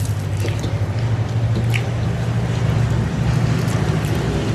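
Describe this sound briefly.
Eating rice and curry by hand: soft wet squishes of fingers mixing rice on steel plates, scattered small clicks and chewing.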